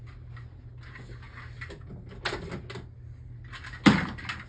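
Plastic Beyblade launchers being rummaged through and handled: scattered clicks and rustles, with a sharp clack about four seconds in, over a faint low hum.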